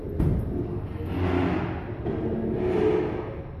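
A rumbling, rushing swish of someone sliding down an enclosed plastic tube slide, swelling and fading twice after a thud at the start.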